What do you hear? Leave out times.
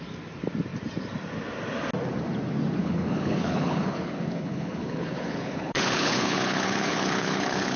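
Road traffic: passing vehicles with a low engine drone and tyre noise.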